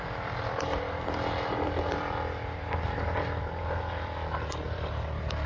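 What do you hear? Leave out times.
Engine of a quarter-scale Phoenix Model Spitfire RC plane, droning steadily as it flies overhead.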